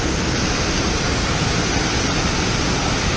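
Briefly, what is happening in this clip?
Water pouring over a low dam spillway into the pool below: a steady, unbroken rush.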